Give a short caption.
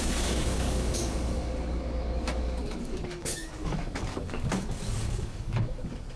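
Solaris city bus running with a low rumble, heard from inside the cabin.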